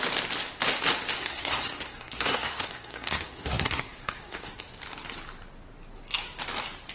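Plastic snack bag of pork rinds being opened and handled, crinkling and crackling. Near the end the crackling thins to a few crunches as a pork rind is bitten.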